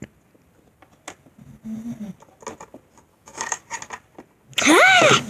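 Small plastic dolls and toy furniture handled on a tabletop: light clicks, taps and scrapes. Near the end comes a loud, short wordless voice cry that rises and then falls in pitch.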